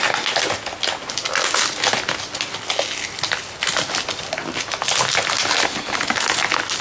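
Crinkly packaging being crumpled and pulled apart by hand: a run of irregular crackling rustles with short pauses between handfuls.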